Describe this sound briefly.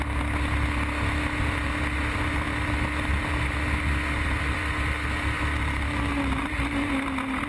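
Onboard sound of a Formula BMW single-seater's BMW motorcycle-derived four-cylinder engine at high revs, its pitch climbing slowly as the car accelerates down a straight.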